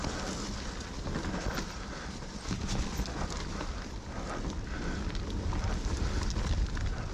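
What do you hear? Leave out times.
Mountain bike riding fast down a dirt woodland trail: wind buffeting the rider-mounted camera's microphone over the rolling tyres, with frequent small knocks and rattles from the bike over the rough ground.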